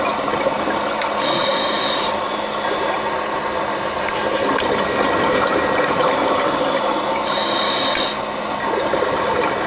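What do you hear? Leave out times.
Scuba diver breathing through a regulator underwater.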